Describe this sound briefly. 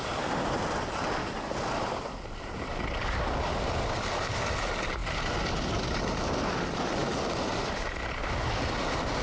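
Skis scraping and carving over chopped-up piste snow under heavy wind rush on the microphone.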